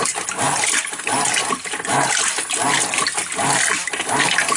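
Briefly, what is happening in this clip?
Water sloshing and splashing rhythmically in a washing-machine tub as a hand swishes back and forth under the surface.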